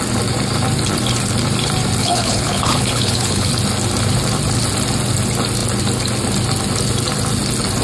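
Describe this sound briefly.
Battered pork belly deep frying in hot oil in a pan, a steady sizzle over a low hum.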